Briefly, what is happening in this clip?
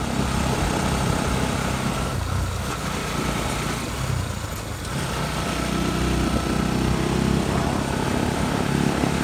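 Motorcycle engine running under way, its pitch rising and falling with the throttle.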